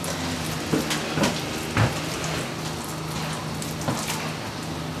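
Hands shaping a wet, egg-bound mince mixture into a burger patty: a few soft slaps and squelches over a steady low hum.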